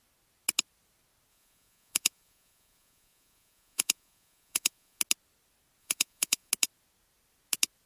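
Computer mouse button clicks: nine quick press-and-release double clicks at irregular intervals, sharp and high-pitched, with a cluster of four in quick succession about five and a half seconds in.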